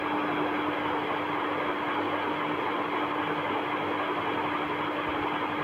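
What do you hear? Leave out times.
Steady background hiss with a constant low hum, unchanging throughout: the room and recording noise of a pause with no speech.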